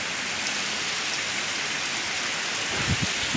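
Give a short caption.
Steady hiss of heavy, wind-driven rain from a hurricane.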